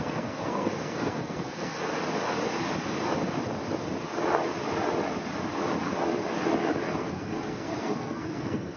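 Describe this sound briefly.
Wind rushing across the microphone over the steady wash of breaking surf, with a few brief louder gusts or swells.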